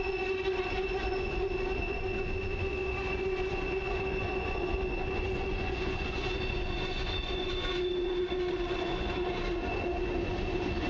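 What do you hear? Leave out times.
Empty steel coal hopper cars rolling past close by over a low, steady rumble. Their wheels squeal steadily against the rail on the curve, with several high squealing tones held throughout.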